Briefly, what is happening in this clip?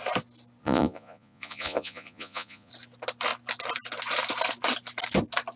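Crackling and tearing of plastic and foil wrapping as a box of hockey cards is unwrapped and a pack pulled out and opened.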